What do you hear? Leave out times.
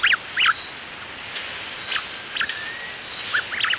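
Bird calls.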